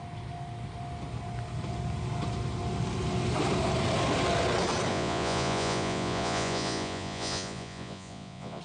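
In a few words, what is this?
train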